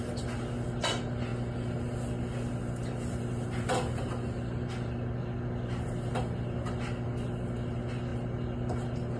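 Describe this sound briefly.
Countertop microwave oven running with a steady electrical hum while it heats a cup of diet cola.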